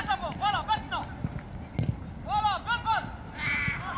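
Players' short, high-pitched calls in quick runs, and one sharp thud of a football being struck about two seconds in, the loudest sound.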